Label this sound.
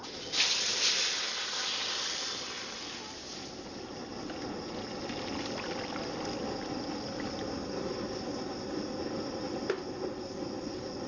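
gas burner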